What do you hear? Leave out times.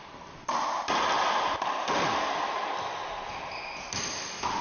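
Racquetball being played: repeated sharp cracks of the hollow rubber ball off racquet strings, walls and the wooden floor at irregular spacing, each ringing in the enclosed court.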